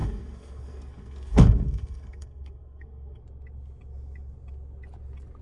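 Renault Triber's 999 cc three-cylinder engine idling, heard from inside the cabin as a faint, steady low hum. A single loud thump about a second in.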